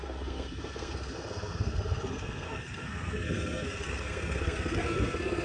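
Wooden passenger boat's engine running steadily with a rapid, even pulse, growing louder in the second half.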